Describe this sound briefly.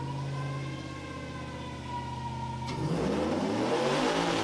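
Cammed 2006 Chevy Trailblazer SS's 6.0 L LS2 V8 making a naturally aspirated pull on a chassis dyno. It runs steadily in gear.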